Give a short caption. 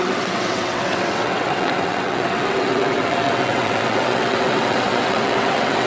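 JCB tracked excavator's diesel engine running steadily as the hydraulic boom and bucket dig, with a faint tone that comes and goes over the engine noise.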